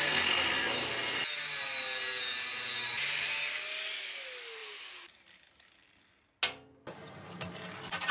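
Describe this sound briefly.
Light clicks and scratches as the aluminium tube is scribed.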